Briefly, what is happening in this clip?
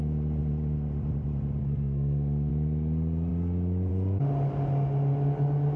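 Suzuki GSX650F's inline-four engine under way, its note rising slowly as the bike pulls through a gear, over a steady rush of wind.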